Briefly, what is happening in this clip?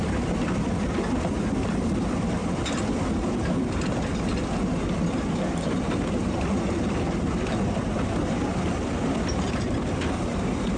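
A 2 ft gauge steam locomotive hauling a passenger train, heard from the carriage behind it: steady running noise, with scattered clicks from the wheels on the rails.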